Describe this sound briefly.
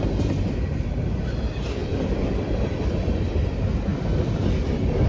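Freight cars of a passing train (boxcars and a covered hopper) rolling by close up: a steady rumble of steel wheels on the rails with scattered clacks as the wheels cross rail joints.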